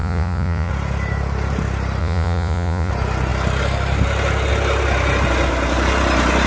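New Holland 3630 tractor's diesel engine running steadily as it pulls a tine cultivator through straw-covered soil, getting slowly louder as the tractor comes closer.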